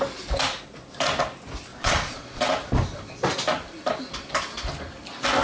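Children's stifled laughter and giggling in short, irregular bursts, with a sharp knock about one and a half seconds in.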